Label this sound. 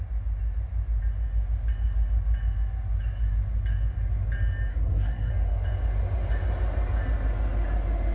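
passenger train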